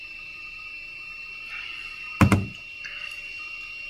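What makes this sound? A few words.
room noise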